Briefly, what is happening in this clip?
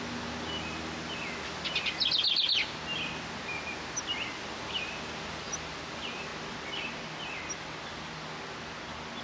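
Wild songbirds chirping.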